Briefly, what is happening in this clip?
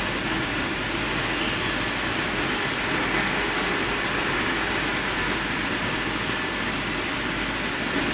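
Industrial tunnel microwave drying line for red dates running: a steady mechanical noise from its fans, motors and mesh conveyor, with a faint steady whine.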